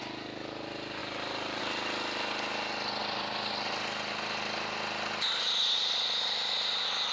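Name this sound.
pressure washer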